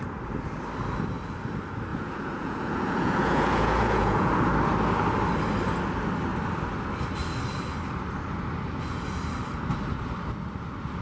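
Two Tasrail TR-class diesel-electric locomotives, TR10 and TR13, running as they haul a container train towards the listener: a steady engine rumble that swells about three and a half seconds in.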